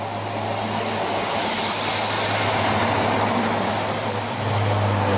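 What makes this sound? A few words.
train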